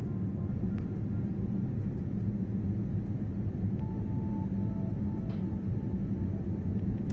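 Steady jet engine and airflow rumble heard inside the cabin of an Airbus A320-family airliner as it climbs after take-off.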